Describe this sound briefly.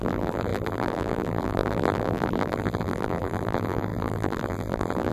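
A motorboat running at speed across open water, heard as a steady rush of wind on the microphone over the engine and the hull on the water.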